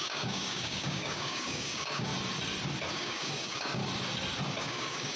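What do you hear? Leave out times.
KCS 1000 paper lunch box making machine running.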